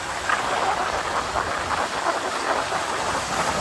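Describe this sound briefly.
Skis running over packed, groomed snow, a continuous scraping hiss that swells and eases as the skier turns, with wind rumbling on the microphone.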